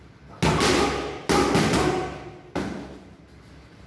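Boxing gloves striking focus mitts: four sharp smacks, the middle two in quick succession, each echoing briefly in the hall.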